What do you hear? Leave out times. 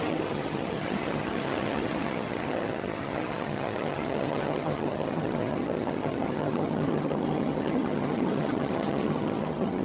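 Empty autorack freight cars rolling past on steel wheels: a continuous rumble and rattle of wheels on rail.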